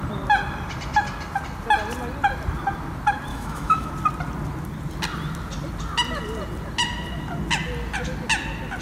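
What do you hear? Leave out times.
Eurasian coots calling.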